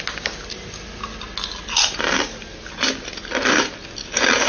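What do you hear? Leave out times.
Close-up crunching and chewing of crisp animal-shaped lemon biscuits.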